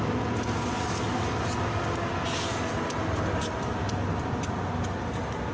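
Union Pacific diesel freight locomotives running past with a steady engine drone, wheels clicking over the rails. There is a short hiss about two seconds in.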